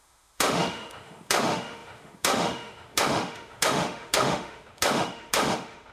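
Nine rapid semi-automatic shots from a 7.5-inch-barrel AR-15, fired at an even pace of about one every two-thirds of a second and starting about half a second in. Each hit on the steel armor plate leaves a brief high ring.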